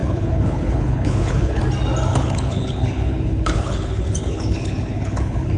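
Badminton rally: several sharp cracks of rackets striking the shuttlecock, about a second or two apart, with short squeaks of shoes on the court floor and a steady hum in the background.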